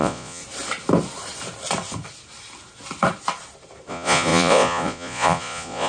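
Small cardboard box handled on a table: several short knocks and taps as it is turned over and set down, then a scraping rustle of cardboard about four seconds in as the lid flap is pulled open.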